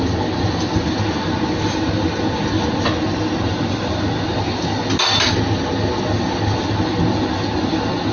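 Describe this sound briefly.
A covered wok simmering on a gas stove, with water and minced meat cooking under the lid, gives a steady low hiss.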